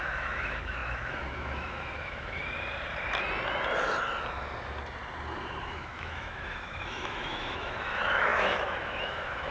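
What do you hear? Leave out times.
The small electric motor and gears of a 1:16 4WD RC ATV whining as it drives, the pitch rising and falling with the throttle.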